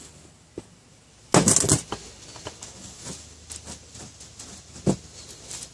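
A short burst of metal clinking from a spoon and a stainless steel pot about one and a half seconds in, then soft scraping and light taps as the metal spoon packs congealed hamburger grease into a hollowed oak-log fat lamp.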